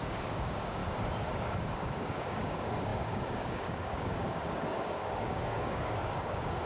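Boeing 737 jet engines running steadily at taxi power as the airliner rolls slowly along the runway, a loud, even rush of engine noise over a low hum.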